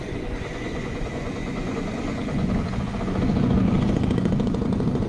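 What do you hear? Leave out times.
Wind buffeting the microphone of a camera riding on a moving bicycle, mixed with road noise on wet pavement.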